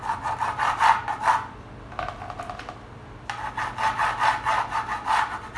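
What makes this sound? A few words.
palette knife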